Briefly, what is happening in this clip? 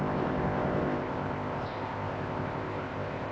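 Steady city traffic noise, an even wash of sound with no distinct events standing out.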